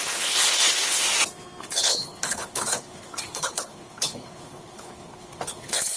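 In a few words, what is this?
torch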